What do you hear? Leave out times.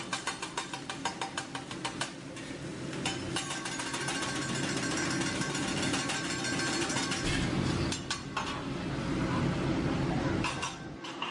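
Food sizzling on a hibachi flat-top griddle while the chef's metal spatulas scrape, clatter and chop against the steel.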